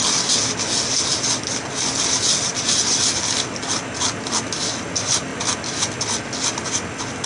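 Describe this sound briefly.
A paintbrush stirring play sand mixed with black paint in a small bowl: a steady, gritty scraping.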